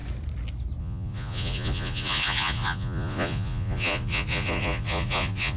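Aerosol primer can being handled: a few sharp clicks and scrapes about two and a half seconds in, then the can shaken, its mixing ball rattling in quick, regular strokes about four to five a second.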